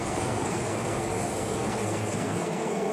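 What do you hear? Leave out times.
Tokyu 3000 series electric train pulling out of an underground station, its cars rumbling steadily past the platform.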